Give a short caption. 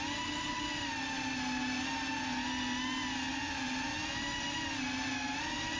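GEPRC Cinelog 35 ducted cinewhoop drone's motors and propellers buzzing in flight, heard up close from the GoPro riding on it. The pitch of the whine wavers up and down with the throttle.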